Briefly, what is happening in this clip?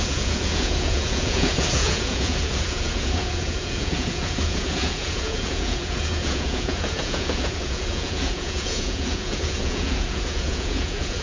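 Loaded coal hopper cars rolling past on steel rails: a steady rumble of wheels on track with a clickety-clack of wheels clicking over the rails.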